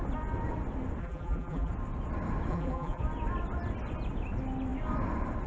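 Steady outdoor background noise, a low rumble, with faint bird chirps scattered through it.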